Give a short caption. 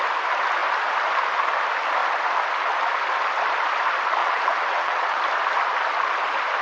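Shallow rocky stream flowing over small cascades: a steady, even water noise that does not change.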